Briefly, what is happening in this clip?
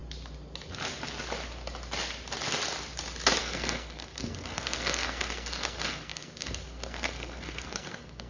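Plastic packaging being handled and crinkled, in irregular rustling bursts, over a low steady hum.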